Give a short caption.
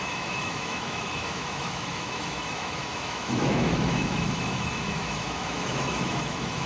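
Steady drone of a ship's machinery heard on deck.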